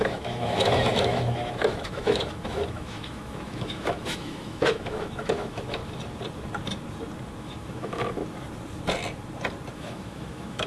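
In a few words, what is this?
sewing machine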